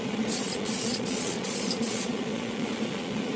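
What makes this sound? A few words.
spray can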